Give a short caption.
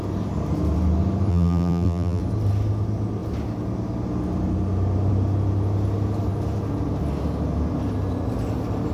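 Inside a city transit bus: the bus's engine and drivetrain rumbling as it drives, the engine note rising and falling.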